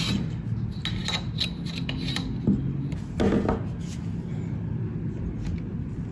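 A steel ruler and a spring clamp handled against the laser cutter's aluminium rail: scattered clicks, scrapes and light metallic knocks, the loudest about three and a half seconds in, over a faint steady low hum.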